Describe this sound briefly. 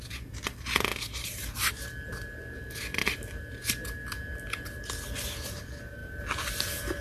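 Pages of a sticker book being turned and a hand sliding over the paper: soft, scattered paper rustles and swishes.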